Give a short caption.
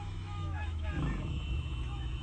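Car engines running and revving, with tyres scrubbing and squealing on asphalt, as a police cruiser and a red car push against each other. Excited voices of onlookers are heard over it.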